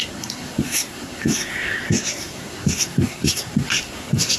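A felt-tip marker writing on paper: a faint, quick run of short scratches and taps as symbols and brackets are drawn, with one slightly longer stroke about two seconds in.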